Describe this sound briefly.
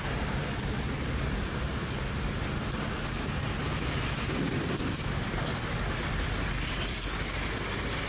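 Heavy rain falling steadily onto flooded pavement, a dense, even hiss of drops on standing water.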